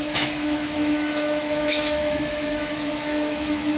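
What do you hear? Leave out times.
A machine motor running steadily with a constant, even-pitched hum, joined by a few light clicks.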